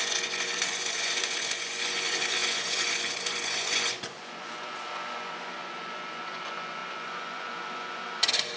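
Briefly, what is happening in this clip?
AC stick (arc) welding at about 110 amps on a snowblower's transmission drive bushing: the electrode arc crackles steadily in two runs.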